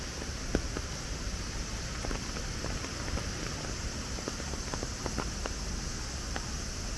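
Steady hiss of falling rain with about a dozen sharp drops tapping close by at irregular intervals.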